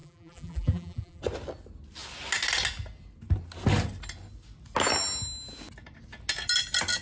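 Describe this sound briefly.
Irregular clicks, knocks and rattles of plastic and metal as the screws are undone and the plastic top cover of a Husqvarna 455 Rancher chainsaw is lifted off.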